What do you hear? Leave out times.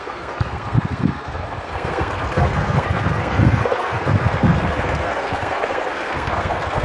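Small rocky mountain creek running over stones, a steady rush of water.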